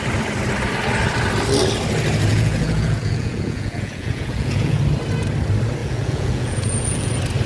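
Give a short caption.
City street traffic under a steady low rumble.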